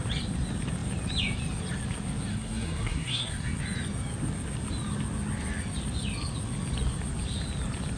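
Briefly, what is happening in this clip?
Small birds chirping on and off over a steady low outdoor rumble.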